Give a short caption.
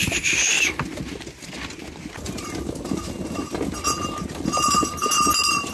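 A bell on one of the sheep clanking again and again as the flock walks.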